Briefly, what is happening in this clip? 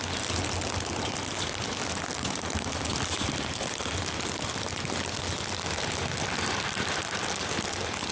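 Steady rain falling on wet pavement.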